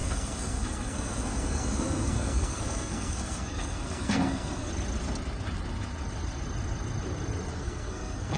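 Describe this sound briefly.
Caterpillar 415F2 loader's diesel engine running steadily.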